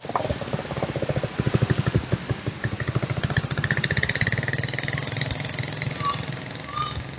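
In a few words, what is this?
motorbike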